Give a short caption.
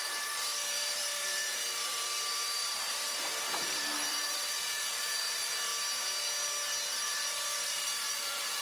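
E-flite Blade SR electric RC helicopter hovering: a steady, high-pitched whine from its motors and gears over the whir of the spinning rotor blades.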